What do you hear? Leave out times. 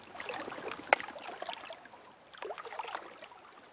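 European bee-eater calls.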